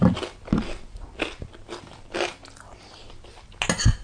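A person chewing food close to the microphone, with irregular mouth noises. Near the end a fork knocks sharply against a plate.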